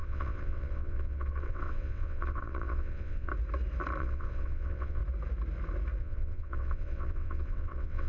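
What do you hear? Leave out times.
Airflow buffeting the microphone of a camera mounted on a hang glider in flight: a loud, steady, low wind rumble.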